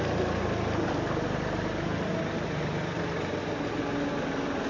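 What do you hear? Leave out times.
Preet 26 hp mini tractor's diesel engine running steadily while the tractor is driven.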